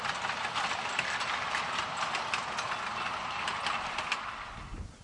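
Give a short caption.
Narrow-gauge steam train passing: the locomotive and its coach and freight wagons roll by, their wheels clattering in a rapid run of clicks over the rail joints, with a hiss of steam.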